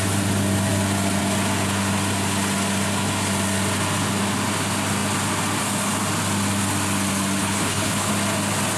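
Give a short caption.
Kubota DC-70 rice combine harvester running steadily as it cuts and threshes rice. Its diesel engine hums evenly under the steady noise of the cutting and threshing machinery.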